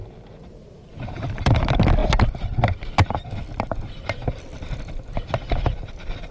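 Rumbling and rubbing on a body-worn camera's microphone with irregular sharp knocks, starting about a second in: handling noise as the angler moves with rod and reel.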